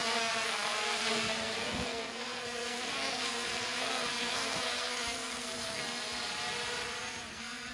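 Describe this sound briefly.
Holy Stone HS700E quadcopter drone in flight, its motors and propellers making a steady buzzing hum whose pitch wavers slightly as it is steered.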